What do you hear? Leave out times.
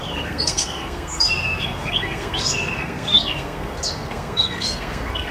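Songbirds chirping over a low rumble of an approaching diesel commuter train.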